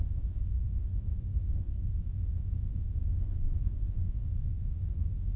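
A low, uneven rumble with a faint steady hum above it.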